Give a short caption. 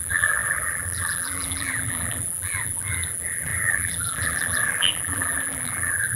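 Several crows cawing, many short harsh caws overlapping and following one another without a break, over a steady high-pitched whine.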